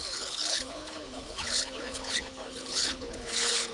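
Masons' hand trowels scraping and spreading wet mortar over a concrete grave slab, in several separate strokes, the longest near the end.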